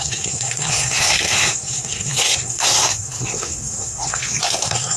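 Dry palm leaves and a plastic packet rustling and crinkling as they are handled, in a few short bursts, with some sharp clicks near the end.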